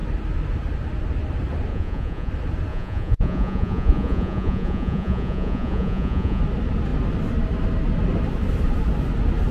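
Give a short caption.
Electric local train running.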